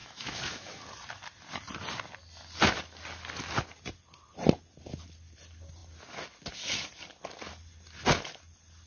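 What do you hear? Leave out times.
Nylon fabric rustling and crinkling as a tent is handled and pulled out of its carry bag, with several sharp knocks and clicks from the gear being handled.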